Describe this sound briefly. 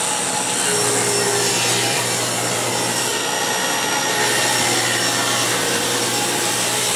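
Table saw ripping a rough-sawn oak board lengthwise along the fence, the blade cutting through the wood under a steady motor hum.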